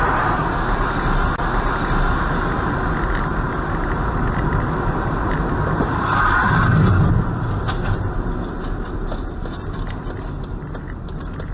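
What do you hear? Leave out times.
A car driving on wet pavement, heard from inside the cabin: steady road and tyre noise with engine rumble.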